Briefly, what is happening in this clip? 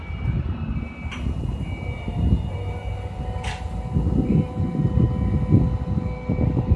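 Boom lift's motor running with a loud low hum while its motion alarm beeps at a regular pace as the basket is lowered.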